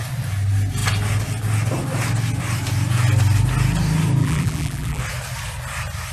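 Felt whiteboard eraser wiping across a whiteboard: a run of irregular scratchy rubbing strokes over a steady low hum.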